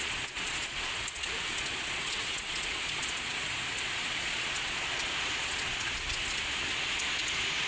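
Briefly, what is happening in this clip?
Heavy rain from a cyclonic storm falling steadily: a dense, even hiss with the sharp ticks of single drops striking close by.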